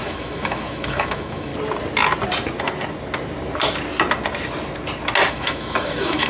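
Scattered small clicks and taps of plastic parts on an inkjet printhead carriage as a small screwdriver and fingers push a ribbon cable and chip board into place, with sharper clicks about three and a half and five and a half seconds in.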